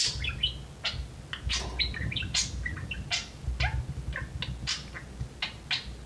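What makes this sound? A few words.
budgerigar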